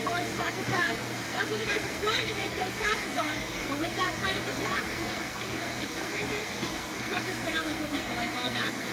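Indistinct voices and chatter throughout, with a steady low hum underneath.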